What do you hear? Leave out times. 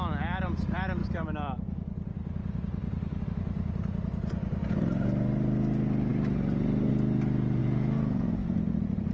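Polaris RZR side-by-side engine running at low speed while crawling a rocky trail.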